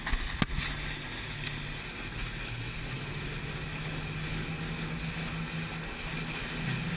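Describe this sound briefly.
Tugboat's diesel engine running steadily with water washing along the hull.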